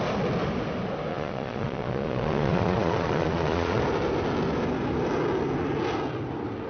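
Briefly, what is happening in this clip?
Jet noise from an F-22 Raptor's twin turbofan engines as it flies, a loud continuous rush.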